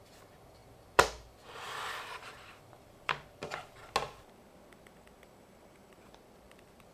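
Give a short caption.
An LG gram 360 convertible laptop being folded over into tablet mode and laid on a desk.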